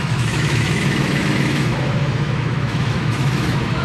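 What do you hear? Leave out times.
Go-kart engines idling together with a steady low running note.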